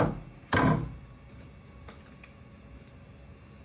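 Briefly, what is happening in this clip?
Letterpress ink rollers being handled, lifted off the press and laid in a wooden crate. They give a string of hard knocks and clunks.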